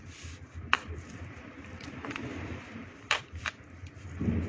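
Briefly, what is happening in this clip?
Plastic rice paddle pressing and smoothing sticky glutinous rice in an aluminium foil tray: soft rustling and patting.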